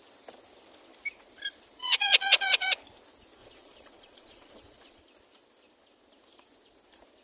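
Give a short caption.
Common myna nestlings and parent calling at the nest.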